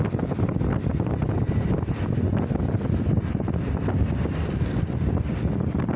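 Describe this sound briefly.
Wind buffeting the microphone of a phone filmed from a moving vehicle, over a steady rush of road and traffic noise.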